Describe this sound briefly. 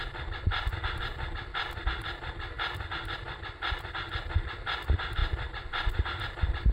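MTH HO-scale Union Pacific 4-12-2 model steam locomotive running on rollers, its onboard sound system playing even, rhythmic steam-exhaust chuffing over a low rumble from the running gear.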